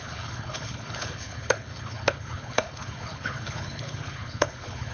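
Cleaver knocking on a wooden chopping block as fish are scaled and cut: about six sharp knocks at irregular intervals, over a steady low hum.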